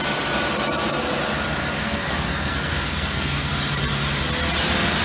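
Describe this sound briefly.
Great Western Railway Turbo diesel multiple unit's underfloor diesel engines throttling up as the train pulls away from the platform.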